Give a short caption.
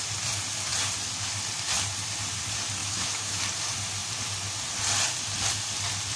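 Chicken and vegetables sizzling in a hot frying pan while a wooden spatula stirs and tosses them, with short scraping clicks against the pan scattered throughout.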